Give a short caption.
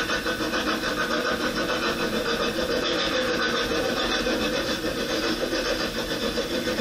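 Streamlined Soviet steam locomotive running at speed, its exhaust beating in a fast, even rhythm over a steady hiss of steam, heard through a television speaker.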